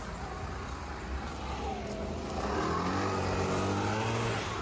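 A motor vehicle's engine accelerating, growing louder and rising in pitch about halfway through, then dropping away just before the end.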